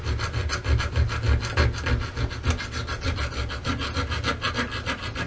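A round file rasping on the loading-port edge of a Mossberg 930 shotgun's aluminum receiver in a steady series of short, light strokes, rounding the sharp edge into a bevel.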